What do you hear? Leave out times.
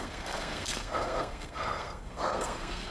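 A rock climber breathing hard under exertion while jamming up a steep crack.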